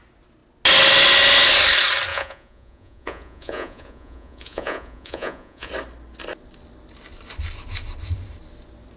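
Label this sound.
food chopper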